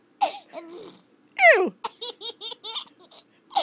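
A toddler laughing, with a quick run of about five short laugh bursts just after the middle, set off by an exaggerated, falling 'Ew!'.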